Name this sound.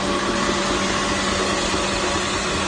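robot vacuum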